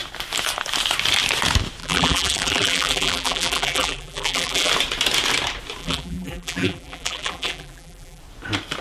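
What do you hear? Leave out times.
A crumpled sheet of paper being unfolded and handled close to a microphone, crinkling.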